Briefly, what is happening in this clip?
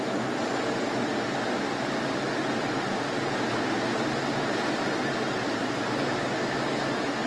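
Steady rushing cockpit noise inside a T-38 Talon in flight, the airflow and twin J85 turbojets blending into an even roar. Its tone shifts abruptly several times.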